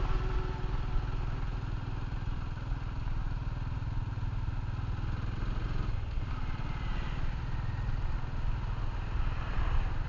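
Motorcycle engine running steadily while riding, with wind noise over the microphone; the level swells a few times near the end.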